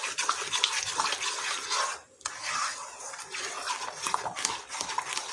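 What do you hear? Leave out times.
A spoon stirring and scraping a milk and cornflour mixture around a nonstick pan.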